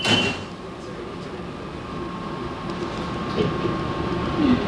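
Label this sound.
subway train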